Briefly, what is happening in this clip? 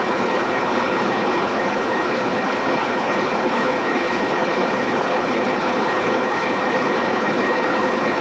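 Steady mechanical hum and rush from a Metra bilevel commuter train standing at the station platform, with a few faint whining tones held steady.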